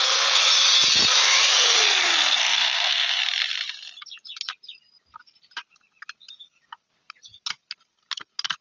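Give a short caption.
A power tool working the steel of a saw blade runs loud and steady.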